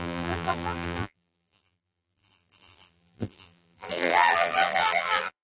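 Outdoor background noise with a voice, cut off suddenly about a second in. Then near silence with faint ticks and one sharp click, then about a second and a half of loud, high-pitched excited voices that stop abruptly.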